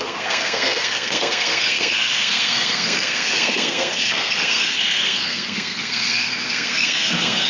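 Two retro solid-axle R/C monster trucks racing flat out, their electric motors and gearboxes whining, rising and falling in pitch with the throttle over a hiss of tyres on the concrete floor. A few sharp knocks come as the trucks land off the ramps.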